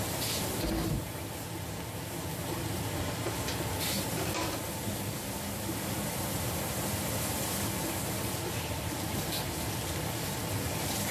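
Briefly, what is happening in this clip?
Corn and vegetable stir-fry cooking in a stainless steel wok over a gas burner: a steady hiss with a low rumble.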